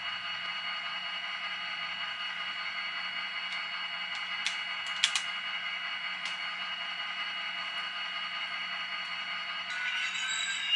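A few small clicks as an HO-scale covered hopper is uncoupled by hand. From about nine and a half seconds in, an HO-scale model locomotive pulls away: its small motor winds up with a rising whine and its wheels rattle over the track, over a steady background of tones.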